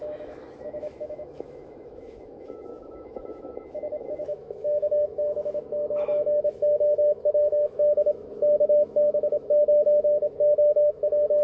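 Morse code (CW) received on small QRP transceivers, an Elecraft KH1 and a CFT1, played through a small portable speaker. A strong station keys a tone of about 600 Hz, loudest from about four and a half seconds in. Fainter stations sound at higher pitches over a steady hiss of band noise, so several signals are heard at once on a busy band.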